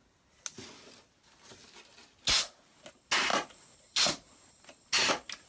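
Pneumatic bath bomb press cycling: four short, sharp blasts of compressed air, about a second apart, as its air cylinder drives down on the mold and releases, with a faint high whine between them.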